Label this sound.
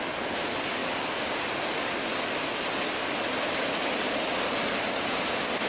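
ocean surf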